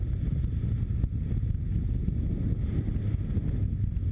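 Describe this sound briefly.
Subaru Impreza WRX STI rally car's turbocharged flat-four engine driven hard on snow.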